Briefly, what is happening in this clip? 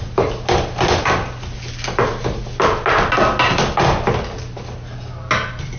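Wooden spatula stirring and scraping ground meat in a frying pan, in irregular runs of quick strokes with short pauses between. A steady low hum runs underneath.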